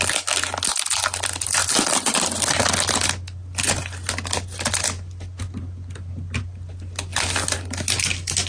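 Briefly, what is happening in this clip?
A hockey card pack wrapper being torn open and crinkled.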